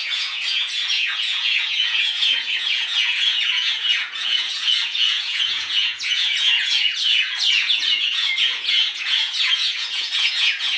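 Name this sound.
birds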